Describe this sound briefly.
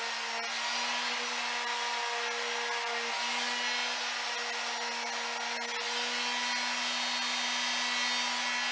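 Handheld electric sander running steadily as it sands a pickleball paddle's handle down to size, the motor's hum mixed with the rasp of sandpaper on the handle.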